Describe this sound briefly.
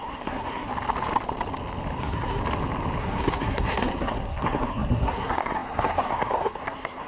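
Calibre Triple B mountain bike descending dirt singletrack at speed: tyres rumbling over the trail and wind on the chest-mounted camera's microphone, with scattered sharp clicks and rattles from the bike.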